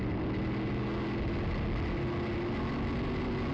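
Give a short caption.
Midwest Modified dirt-track race car's V8 engine, heard from inside the cockpit, running loud and continuously.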